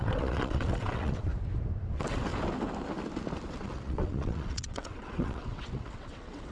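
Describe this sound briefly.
Mountain bike descending a dirt trail at speed: tyres rumbling over the dirt with scattered knocks from the bike, and wind buffeting the microphone.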